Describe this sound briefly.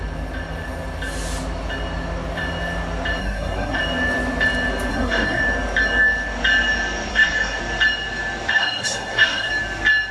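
CN freight train led by EMD SD70M-2 diesel locomotives approaching and passing close by, engines running.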